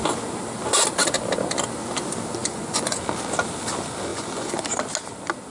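Handling noises from a muzzleloading rifle being lifted and moved about: a knock about a second in, scattered light clicks and rattles, and a sharp click about five seconds in, with two more just before the sound cuts off.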